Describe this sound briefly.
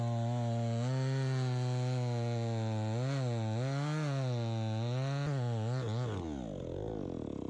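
Two-stroke chainsaw running at high revs while cutting wood, its pitch wavering up and down as it works in the cut.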